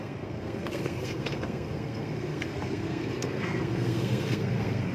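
Steady road-traffic rumble, with a few light clicks and scrapes of a plastic spoon in a plastic cup of soup.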